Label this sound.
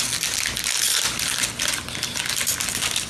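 candy wrapper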